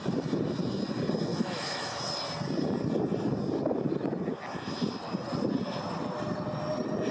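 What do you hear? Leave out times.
Electric ducted fans of a Freewing MiG-29 RC jet in flight overhead.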